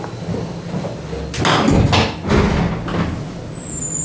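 1980 KONE hydraulic platform lift running with a steady low hum. Halfway through there is a cluster of clattering knocks and rattles, and a short high squeak near the end.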